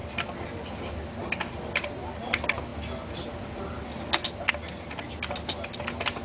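Typing on a Commodore 64 keyboard: irregular key clicks in short runs with brief pauses between words.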